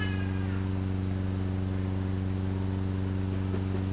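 Steady low electrical hum with evenly spaced overtones, holding at one level, as picked up through a microphone and sound system. A faint high falling tone fades out in the first second.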